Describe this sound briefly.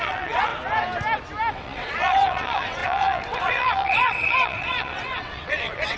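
Men's voices shouting and calling out during an Australian rules football match, short loud calls one after another, with no clear words.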